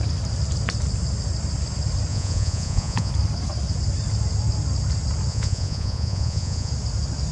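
Steady high-pitched chorus of insects such as crickets or cicadas, over a low rumble, with a few faint ticks.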